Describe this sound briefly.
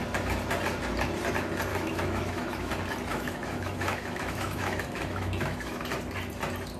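Wire whisk beating a thin liquid in a plastic tub.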